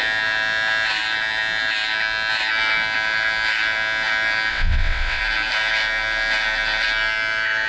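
Cordless metal-bodied T-blade hair trimmer running steadily with a high electric whine as it cuts along a shaved design line. There are faint ticks here and there and one low thump about four and a half seconds in.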